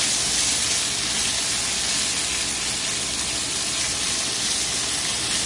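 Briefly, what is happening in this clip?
Shrimp sizzling in a frying pan while being stirred with a spoon, a steady frying hiss.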